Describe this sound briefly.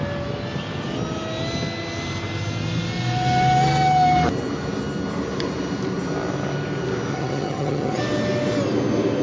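Electric ducted fan of a Freewing F-35 radio-controlled jet whining in flight, its pitch wandering with the throttle.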